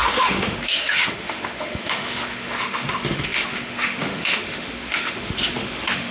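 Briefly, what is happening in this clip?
A metal spoon clinking and scraping against a metal cooking pot as chunks of raw marinated beef are stirred and turned, with irregular taps and clicks.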